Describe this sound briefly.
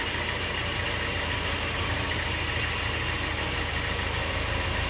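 Band sawmill running and cutting lengthwise through a large teak log: a steady mechanical drone with the hiss of the blade in the wood.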